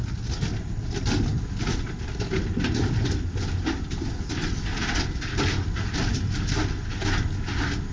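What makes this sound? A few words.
footsteps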